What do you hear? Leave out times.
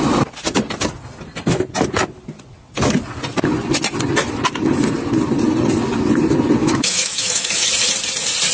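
Cooking sounds at a gas hob: a small stainless saucepan simmering.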